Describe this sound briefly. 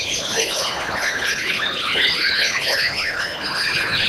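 White-rumped shamas (murai batu) singing at once in a dense, unbroken chorus of rapid, high, varied phrases, typical of a shama singing contest with many caged birds competing.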